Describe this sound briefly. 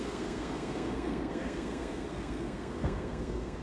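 New York City subway train rumbling steadily in an underground station.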